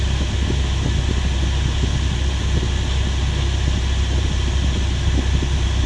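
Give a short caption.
Cat 6020B hydraulic mining shovel's engine running with a steady, unbroken low rumble.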